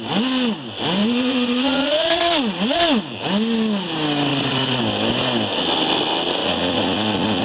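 Webra 61 model glow engine with a tuned pipe, driving a RamTec ducted fan, being blipped on the throttle: its pitch rises and falls quickly several times over, loudest at the two highest revs about two and a half seconds in. About six and a half seconds in it settles back to a steady idle.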